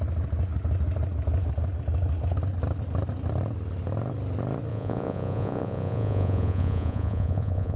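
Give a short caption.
1992 Harley-Davidson Dyna Glide's 1340 cc Evolution V-twin being started.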